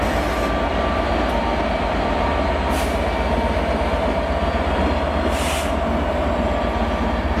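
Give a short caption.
Class 67 diesel-electric locomotive going by with its train of coaches: its two-stroke V12 engine gives a steady drone over the rumble of the wheels on the rails.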